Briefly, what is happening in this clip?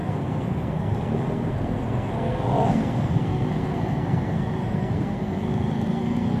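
Road traffic from cars and motorcycles moving slowly past, a steady low engine rumble.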